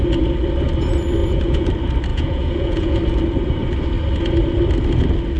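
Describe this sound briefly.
Steady road noise from a moving bicycle ride: wind rumble on the microphone over a constant low hum, with scattered light clicks and rattles.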